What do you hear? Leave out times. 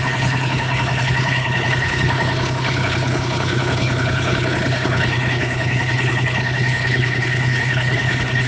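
A Chevrolet 262 cubic-inch (4.3 L) V6 in a 1989 S10 pickup, idling steadily and loudly at a constant engine speed.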